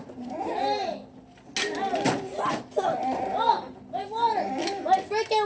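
Children's voices calling and shouting in play, some calls held long, with no clear words. Two sharp knocks break in, one just after the start and one about one and a half seconds in.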